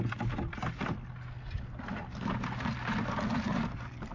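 Blue crab handled with metal crab tongs against a plastic cooler: a quick run of sharp clicks and knocks in the first second, then a scratchy rustling from about two to four seconds in.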